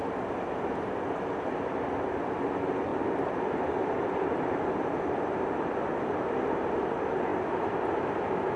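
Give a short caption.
Electric freight train running on the Gotthard line.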